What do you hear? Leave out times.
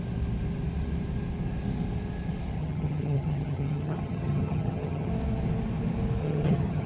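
ЭТ2М electric multiple unit heard from inside the passenger carriage, gathering speed: a steady rumble of wheels on rails with a whine from the traction drive rising slowly in pitch.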